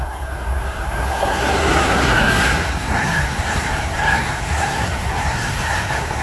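Amtrak Northeast Regional train led by an ACS-64 electric locomotive passing at speed. The rush of the train builds to its loudest as the locomotive goes by about two seconds in. The Amfleet passenger cars then roll past with a steady run of wheel clicks.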